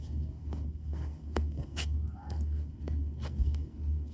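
Wind buffeting the microphone with a pulsing low rumble, a few sharp clicks as an oracle card is handled and set down, and a crow cawing faintly about halfway through.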